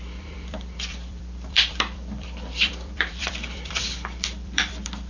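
A sheet of A4 paper being folded by hand: soft rustling and a scatter of short, sharp paper crackles as the nose is pulled down and the fold is pressed and creased flat.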